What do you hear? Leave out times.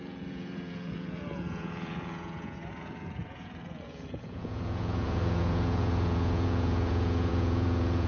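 Light single-engine airplane's piston engine and propeller running steadily at climb power, heard loud inside the cabin.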